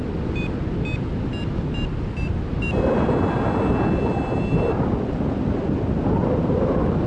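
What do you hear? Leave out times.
Wind buffeting the microphone in paraglider flight, with a variometer beeping over it.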